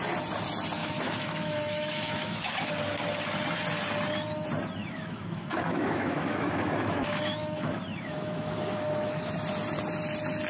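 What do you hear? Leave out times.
JCB 3DX backhoe loader's diesel engine running under load while the backhoe digs mud, with a hydraulic whine that comes and goes. Several sharp knocks and crunches of the bucket biting into and dumping the earth break through the engine noise.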